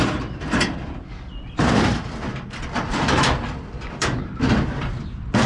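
Junk being shoved and wrestled into place: three loud bangs, at the start, about one and a half seconds in and near the end, with clattering and scraping between.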